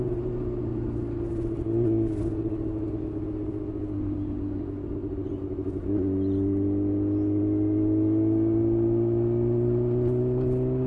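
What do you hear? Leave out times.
Kawasaki Ninja ZX-6R's inline-four engine through a Leo Vince aftermarket exhaust, heard from the moving bike.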